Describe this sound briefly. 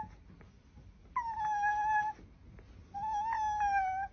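Shiba Inu whining with a plush toy held in its mouth.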